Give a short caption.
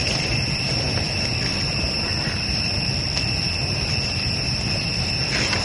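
Steady chorus of forest insects, a continuous high buzzing on two pitches.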